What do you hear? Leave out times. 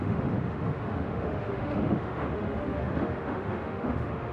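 Liebherr R974C high-reach demolition excavator running under load: a steady diesel engine and hydraulic drone with a whine that wavers up and down in pitch, and irregular crunching and clattering as its demolition tool breaks concrete from the upper floors.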